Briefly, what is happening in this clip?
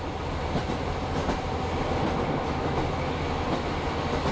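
Steady running noise of a diesel local train heard inside the carriage: a rumble of wheels on the rails and the engine, a faint steady whine, and light scattered clicks from the track.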